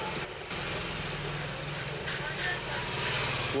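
An engine running steadily nearby, a low even hum that holds its pitch throughout.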